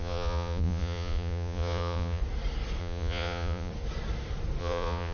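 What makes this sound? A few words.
breathing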